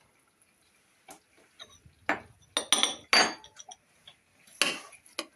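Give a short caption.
A metal spoon scraping and clinking against a ceramic baking dish and plate as crumble is scooped out and served. The strokes come scattered.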